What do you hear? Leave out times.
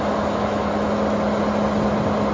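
Standing locomotives, a DE10 diesel-hydraulic coupled to a C11 steam locomotive, making a steady engine hum with one constant low tone.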